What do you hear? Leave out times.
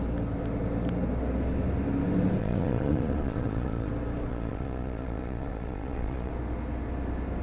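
Mercedes-Benz Citaro G C2 Euro 5 articulated bus's diesel engine idling steadily while the bus stands with its doors open.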